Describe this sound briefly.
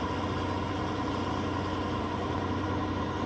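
John Deere combine harvester running.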